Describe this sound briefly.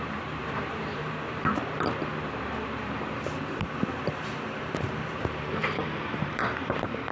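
Irregular light clicks and clinks of small hard objects, like paint jars, lids and brushes, being handled on a tabletop, over a steady low hum.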